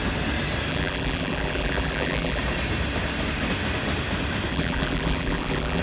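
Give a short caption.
Norfolk Southern freight train's cars rolling past close by: a steady, loud rumble with the clickety-clack of wheels over the rail joints.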